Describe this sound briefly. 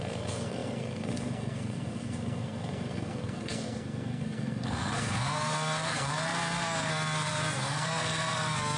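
A small two-stroke New West chainsaw cutting sengon logs. It idles between cuts and revs up several times as it goes through the wood.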